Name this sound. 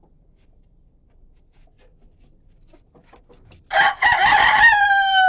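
rooster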